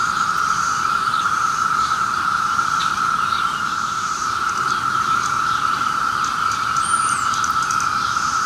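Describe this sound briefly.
Chorus of Brood X 17-year periodical cicadas: a steady drone at one even pitch.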